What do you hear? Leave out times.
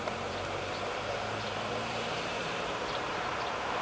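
Jet engines of a Boeing 737-800 on final approach.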